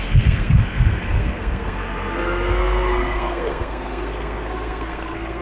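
Steady hiss of light rain and wind, with a vehicle passing on the wet road, swelling and fading around the middle.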